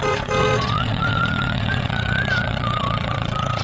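Tractor engine sound running steadily at a low rumble, with two short toots near the start. From about a second in, a thin, high, wavering whistle plays over it.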